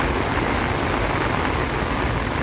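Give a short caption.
Steady, heavy rain falling and pattering on surfaces.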